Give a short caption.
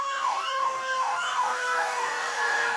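Several fire truck sirens sounding at once as the apparatus pass.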